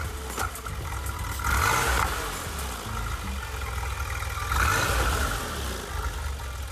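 Turbocharged air-cooled Porsche 911 flat-six in a GT2-clone car, running under way with a steady low rumble. It swells louder twice, about one and a half seconds in and again about four and a half seconds in.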